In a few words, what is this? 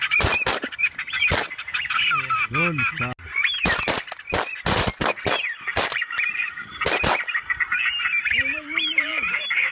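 ducks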